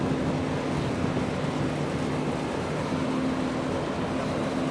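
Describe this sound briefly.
Steady low drone of the container ship EVER LUCKY's engines and machinery as it passes close by, with a constant hum, over a steady wash of wind and water noise.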